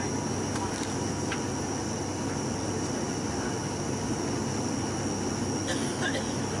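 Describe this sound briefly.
Cabin noise of a turboprop airliner heard from a seat beside the propeller: a loud, steady low propeller drone with a hum an octave above it while the aircraft rolls down the runway.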